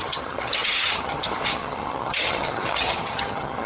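Steel-mesh garden trailer rattling as it rolls over gravel on new plastic wheels, with the gravel crunching under it. A few louder rattles stand out, about a second in and again midway.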